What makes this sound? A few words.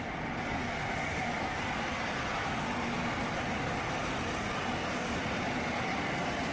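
steam locomotive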